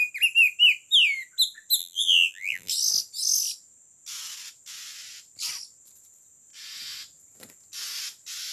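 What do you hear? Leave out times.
Oriental magpie-robins calling: a quick jumble of whistled chirps.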